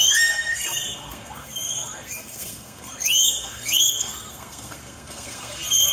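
Guinea pig wheeking: high squeals that rise in pitch, in pairs, one pair at the start, one at about three and a half seconds and one near six seconds.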